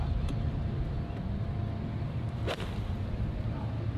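A golf club striking the ball and turf on a full pitch shot: one sharp crack about two and three-quarter seconds in, over a steady low background rumble.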